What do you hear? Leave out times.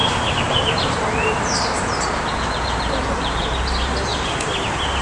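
Small birds chirping, with runs of quick short chirps and a couple of brief rising notes, over a steady low rumble.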